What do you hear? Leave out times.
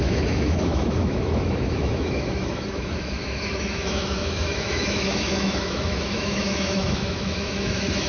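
Freight cars of a long mixed freight train rolling past close up: a steady rumble of steel wheels on rail with clickety-clack as the wheel sets cross the rail joints, swelling and easing as the cars go by.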